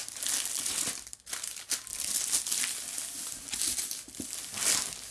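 Thin clear plastic bag crinkling and rustling as a rolled diamond-painting canvas is pulled out of it, in uneven waves with a short lull about one and a half seconds in.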